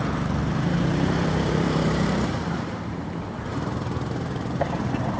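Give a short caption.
Steady low engine hum with an even pitch.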